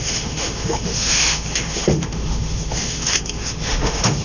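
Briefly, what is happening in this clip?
Woven plastic sacks rustling, with scattered knocks and thumps as they are handled and pulled out, over a steady low rumble.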